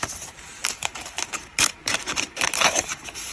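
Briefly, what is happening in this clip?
Pokémon trading cards being slid by hand into thin clear plastic card sleeves: faint, irregular scraping and crinkling of the sleeves, with short sharp clicks as cards and sleeves are handled.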